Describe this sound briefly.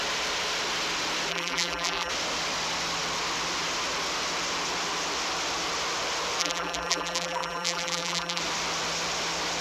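The two Maybach MD655 V12 diesel engines of a Class 52 'Western' diesel-hydraulic locomotive ticking over while warming up, heard at close range inside the engine room: loud and steady, with a steady low hum under the engine noise.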